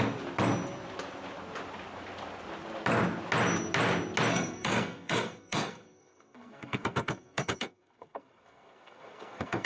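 A hammer driving steel nails into a wooden block. A few blows come at the start, then a run of seven steady blows about two to three a second, each with a short metallic ring, and a quick flurry of lighter taps a little later.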